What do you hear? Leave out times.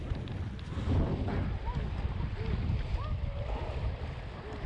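Wind buffeting the microphone over the rush and slap of water against a windsurf board sailing fast through choppy water, swelling and easing as the board moves.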